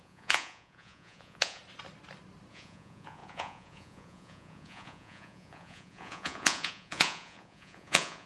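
Clear plastic lids being pressed and snapped onto black plastic meal-prep containers: a dozen or so sharp plastic clicks and snaps, a few spread out at first, then a quick cluster in the second half, over a steady low hum.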